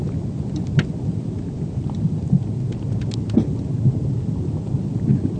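Newly freezing sea ice cracking: a steady low rumble with scattered sharp cracks and pings, the loudest about three and a half seconds in.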